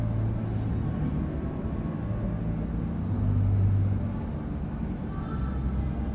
Ulica slovenske osamosvojitve, Maribor, Slovenia - corners for one minute
one minute for this corner: Ulica slovenske osamosvojitve
22 August 2012, 22:32